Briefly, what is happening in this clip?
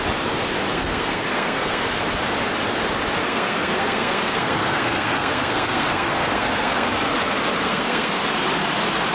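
Stream water rushing steadily over a rocky bed.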